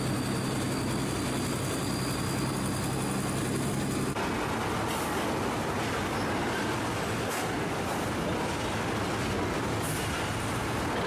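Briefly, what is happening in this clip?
HOWO dump truck diesel engines running steadily.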